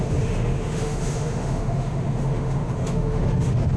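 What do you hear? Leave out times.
Train 18 electric multiple unit heard from inside the passenger coach while running on the track: a steady low rumble, with a faint thin tone that comes and goes.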